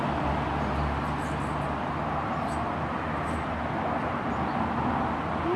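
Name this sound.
ambient noise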